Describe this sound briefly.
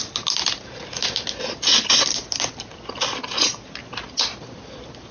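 Someone eating spicy shrimp: wet chewing and smacking mixed with the crack and tear of shell being pulled apart by hand.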